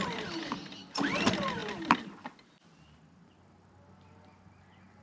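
Recoil starter of a Yamaha 2 kVA inverter generator pulled twice, the engine whirring up in pitch and winding down each time without firing, with a sharp click at the end of the second pull. It won't catch because the engine switch is still off.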